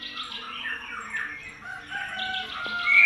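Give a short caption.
Small birds chirping and twittering continuously.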